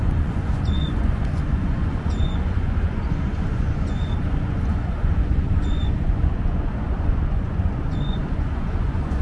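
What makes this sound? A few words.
squeak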